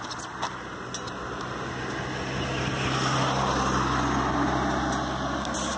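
A car driving past: its engine hum and tyre noise grow louder to a peak about three and a half seconds in, then fade as it moves away.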